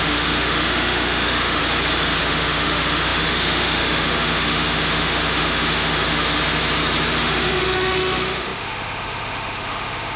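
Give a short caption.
Wood-Mizer LT35 band sawmill running steadily, its engine under load and the band blade sawing through a pine log with a loud, even hiss.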